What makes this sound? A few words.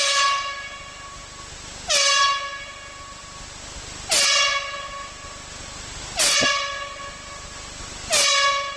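air horn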